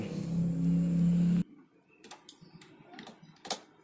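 A steady low hum that cuts off abruptly about one and a half seconds in. Then a few light metallic clicks, the loudest near the end, as steel locking pliers are handled and clamped onto the end of a 2-inch submersible pump's stainless casing.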